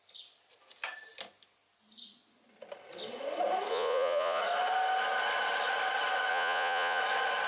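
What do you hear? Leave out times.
Sieg SC3 mini lathe starting up: a few clicks.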